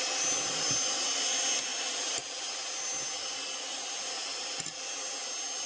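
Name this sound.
hand mixer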